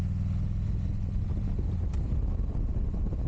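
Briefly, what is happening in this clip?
Motorcycle engine running steadily while riding, under a constant rushing noise.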